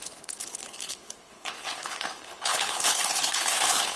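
Clear plastic bags of polyester film capacitors crinkling as they are handled, dropping off briefly about a second in and louder in the last second and a half.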